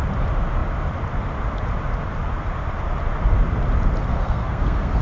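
Wind rumbling on the microphone outdoors by open water: a steady low rumble that swells and eases irregularly.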